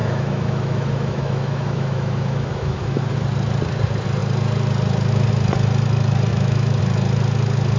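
2011 Hyundai Sonata's engine idling with a steady low hum, heard from behind the car. A single sharp click comes about five and a half seconds in.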